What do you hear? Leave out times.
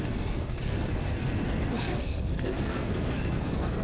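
Mountain bike descending a dirt trail at speed: steady wind buffeting on the camera's microphone over the low rumble of the tyres on the trail.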